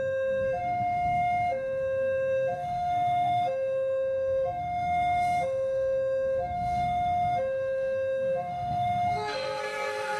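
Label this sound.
level crossing alarm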